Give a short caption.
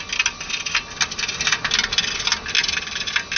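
A screwdriver working metal snap fasteners off a steel truck tailgate.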